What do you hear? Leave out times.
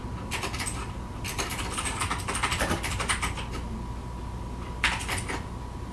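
Crinkling and rustling of the plastic wrap and cardboard of a Panini Spectra card box being unwrapped by gloved hands, in scattered bursts of crisp clicks, under a faint steady hum.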